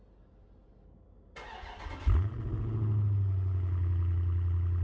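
Car engine starting, heard at the exhaust tip: a brief crank about one and a half seconds in, then the engine catches with a loud flare and settles into a steady, deep idle.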